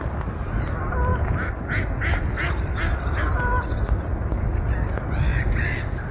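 Ducks quacking by a lake: a quick run of about half a dozen short quacks near the middle, then two louder calls near the end. A few thin whistled notes from another bird come in between.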